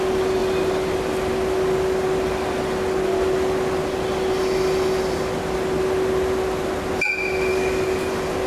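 EF81 electric locomotive standing at idle, its auxiliary machinery giving a steady even hum. About six and a half seconds in there is one sharp metallic clank with a brief ringing tone.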